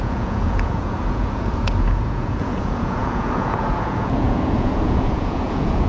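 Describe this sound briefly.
Steady low rumbling outdoor background noise, like traffic or wind, with a few light clicks of handling.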